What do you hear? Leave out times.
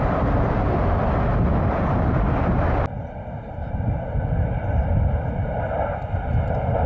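Jet airliner engines passing close on landing approach.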